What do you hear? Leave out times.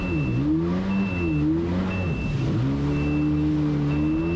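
Jet ski engine running under way, its pitch rising and falling repeatedly as the throttle is opened and eased off, with spells of steady cruising.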